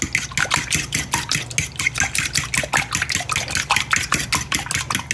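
Metal fork stirring a runny mix of butter, buttermilk and eggs in a mixing bowl: rapid clicking strokes of the fork against the bowl, several a second, stopping shortly before the end.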